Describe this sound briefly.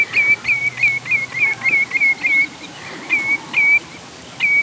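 Common snipe calling.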